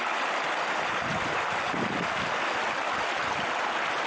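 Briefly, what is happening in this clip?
Shallow stream flowing over rocks.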